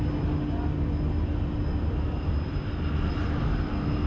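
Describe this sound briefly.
Jan Shatabdi Express passenger coach running steadily, heard at its open doorway: a continuous rumble of wheels on the rails and rushing air, with a faint steady hum under it.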